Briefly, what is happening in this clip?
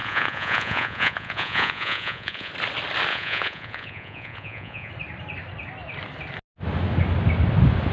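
Dry fallen leaves crackling and rustling as a dog noses at a shot spotted dove among them.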